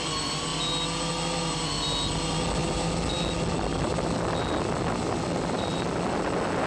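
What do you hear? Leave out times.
Multirotor octocopter's electric motors and propellers running in flight.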